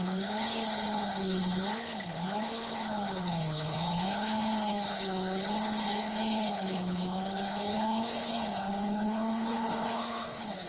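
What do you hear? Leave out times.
Gas chainsaws carving wood, the engine pitch rising and falling steadily as the throttle is worked through the cuts. More than one saw is heard at times.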